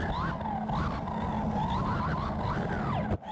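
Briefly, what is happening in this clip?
Onboard sound of a 1:8 scale electric R/C buggy racing on dirt. The Hobbywing 3600kv brushless motor and drivetrain whine rises and falls with the throttle over a steady rumble from the chassis and tyres.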